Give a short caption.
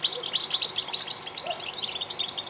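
European goldfinches singing.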